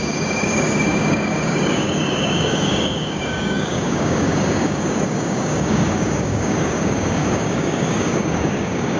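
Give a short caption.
Moscow Metro subway train at a station platform.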